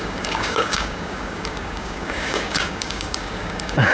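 Scattered light clicks and rubbing of hard plastic as a Nerf Ramrod blaster is handled, a few sharp ticks spread over a quiet background.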